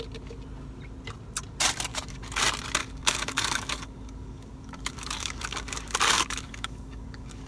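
Paper takeout bag rustling and crinkling in about five short, irregular bursts with small clicks between them, as fingers dig into it for onion rings.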